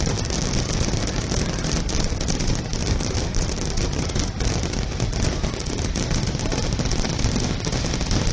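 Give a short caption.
Fireworks in a dense, continuous barrage.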